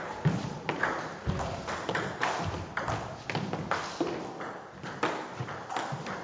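Celluloid table tennis ball being struck by bats and bouncing on the table in a rally: a quick, irregular run of sharp clicks in a large hall.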